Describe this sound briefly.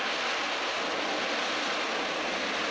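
Antonov An-124-100's four D-18T turbofan engines running on the runway.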